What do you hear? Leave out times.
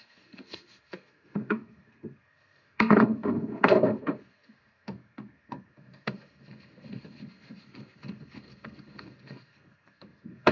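Hand tools being handled and set down on a laminate countertop: scattered light clicks and knocks.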